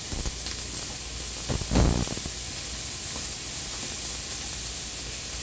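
Chopped red onions sizzling in oil in a frying pan over medium-high heat, stirred with a wooden spoon, a steady faint hiss. A brief thud about two seconds in.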